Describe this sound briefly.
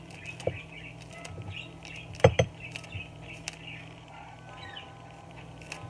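Kitchen scissors snipping a green onion into pieces: a few sharp snips at irregular intervals.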